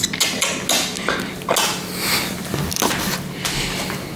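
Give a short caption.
A string of irregular light clicks and taps.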